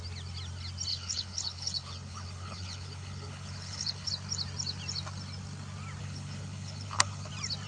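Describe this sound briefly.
Small birds chirping in quick runs of short high notes over a steady low hum.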